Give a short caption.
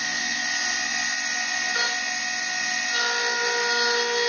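Electric wood router running at full speed on a pantograph duplicator, its bit cutting into a square lumber blank: a steady high whine over the hiss of the cut.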